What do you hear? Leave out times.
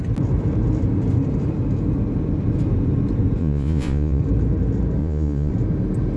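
Steady low rumble of a car driving in traffic, engine and tyre noise heard from inside the cabin.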